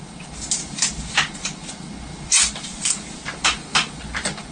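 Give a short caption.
Hands handling tape and small supplies: scattered soft rustles and light clicks.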